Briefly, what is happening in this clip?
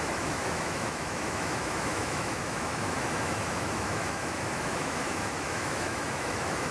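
River water in high spring flow pouring over a wide, low weir: a loud, steady rush of falling and churning water.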